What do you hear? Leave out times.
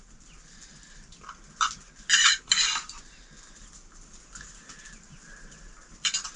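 Chickens clucking while metal pots and utensils clatter in short, scattered bursts.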